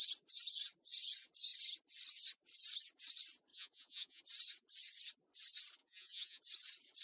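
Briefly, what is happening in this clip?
Sparrow chirping repeatedly.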